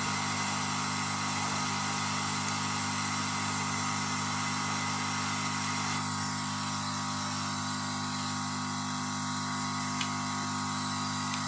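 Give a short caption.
Hot-air rework station blowing: a steady whir with a hum from the handpiece's fan, used to desolder a firmware chip from a TV mainboard.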